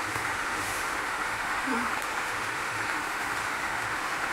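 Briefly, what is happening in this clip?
Potato pieces frying in hot oil: a steady sizzle of bubbling oil.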